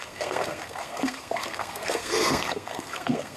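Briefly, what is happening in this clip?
A dog and a person moving about on bare rock: scuffing footsteps and small clicks and knocks of stones.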